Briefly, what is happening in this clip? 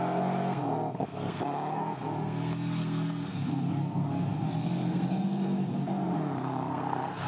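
Subaru Impreza rally car's flat-four engine revving hard and changing gear repeatedly as it slides through a tarmac corner and accelerates.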